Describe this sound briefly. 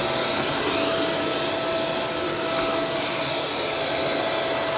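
Shark upright vacuum cleaner running steadily with a constant motor whine as it is pushed over a bare concrete floor. Occasional brief clicks come through as grit is sucked up.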